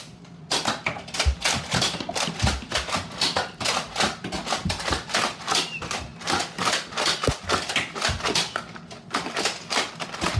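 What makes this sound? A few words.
toy blaster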